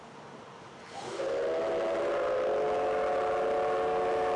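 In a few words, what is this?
steam whistle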